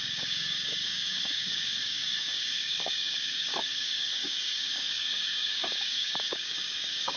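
Steady, high-pitched chorus of crickets and other insects, with short single calls sounding here and there underneath.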